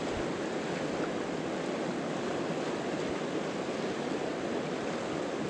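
Fast, shallow mountain river rushing over a stony riffle, a steady even rush of water.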